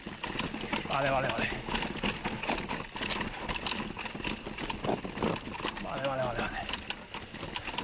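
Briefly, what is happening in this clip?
Mountain bike clattering and rattling over rock and loose stones on a steep descent: tyres knocking on rock steps, with chain and suspension rattle in irregular, rapid knocks.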